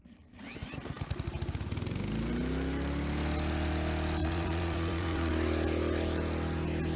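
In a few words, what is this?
lawnmower engine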